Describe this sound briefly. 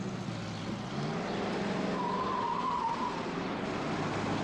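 Aircraft engines running at an airport.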